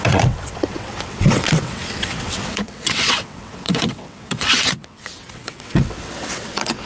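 Plastic interior trim of a 2008 Lexus IS-F being handled: a knock as the glove box lid shuts about half a second in, then scattered clicks and knocks as the sun visor, its vanity mirror cover and the roof grab handle are moved.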